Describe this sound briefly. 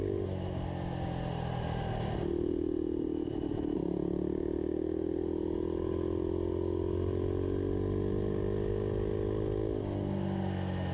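Turbocharged Predator 212 single-cylinder engine on a mini bike running under load on a ride. Its pitch repeatedly climbs as the throttle is opened and drops back when it is eased off.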